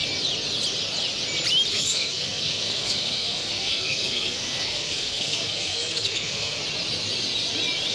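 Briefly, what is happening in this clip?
A hall full of caged show finches (goldfinches, canaries and their hybrids) singing together in a dense, continuous chorus of overlapping chirps and trills, over a low background murmur.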